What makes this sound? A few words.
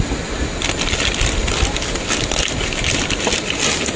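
plastic wrapper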